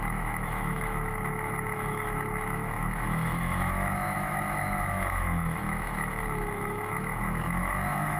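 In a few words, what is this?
aircraft engine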